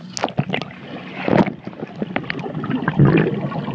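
Water and bubbles heard underwater through a camera submerged in a swimming pool: a run of muffled knocks and rushes of bubbles as swimmers move, the loudest rush about one and a half seconds in.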